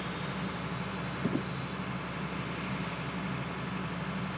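Excavator-mounted hydraulic breaker hammering its chisel steadily down into the soil, over the excavator's running engine.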